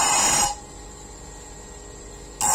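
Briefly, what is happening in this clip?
Steel knife blade ground against a spinning abrasive wheel, a loud steady grinding hiss over the motor's whine, grinding the black scale off to bare metal. Two passes.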